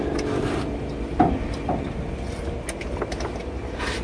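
Almost quiet: a faint low hum with a few soft, scattered clicks.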